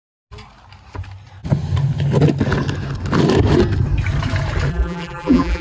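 A plastic jug scooping maize flour out of a woven plastic bag: the bag crinkles and rustles, with soft crunches and clicks, starting about one and a half seconds in.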